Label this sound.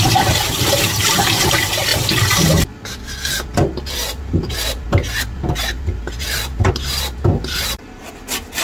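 knife chopping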